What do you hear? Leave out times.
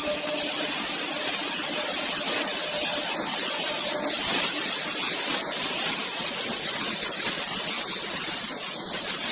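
Two high-speed spindles of an AKM1325-2 double-head CNC router cutting into a wood board, a steady high hiss with a faint hum that comes and goes.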